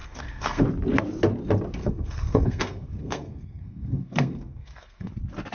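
Irregular knocks and thuds, about a dozen scattered through it, over wind buffeting the microphone.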